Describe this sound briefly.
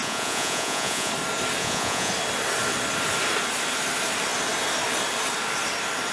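Steady jet-turbine noise from a parked Boeing 777-200.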